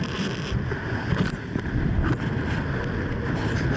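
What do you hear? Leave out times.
Wind rushing over a helmet camera's microphone under an open parachute canopy.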